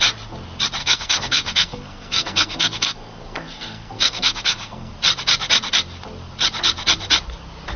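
Lemon rind being zested on a fine stainless steel hand grater: quick runs of rasping strokes, a handful at a time, with short pauses between the runs.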